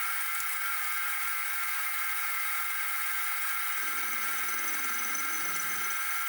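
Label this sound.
milling machine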